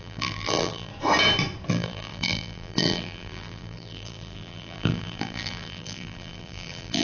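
Metal kitchenware clinking and knocking: a steel cake tin gripped with metal tongs is lifted out of an aluminium pressure cooker and set down on a stone counter. A quick run of clinks and scrapes comes in the first three seconds, then single knocks about five seconds in and near the end.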